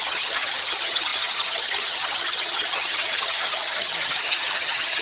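Small stream of water trickling over rocks and falling into a shallow pool, a steady, even splashing.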